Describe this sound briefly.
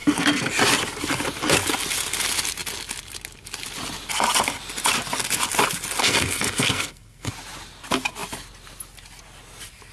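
Cardboard box and plastic bag being handled while unpacking.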